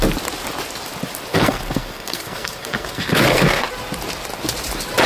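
Camping gear being unloaded and set down on wet, snowy ground: a knock at the start, another about one and a half seconds in, a longer rustling clatter a little past the middle and a loud thud near the end, with footsteps in between.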